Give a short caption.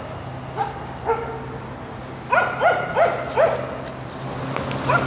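Dogs barking in four bursts of several quick barks each.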